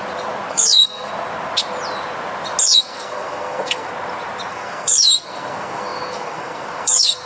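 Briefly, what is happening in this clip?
Red-winged blackbird calling.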